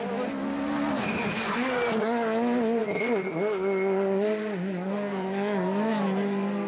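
Rally car engine pulled hard along a stage, its pitch rising and dropping with throttle and gear changes.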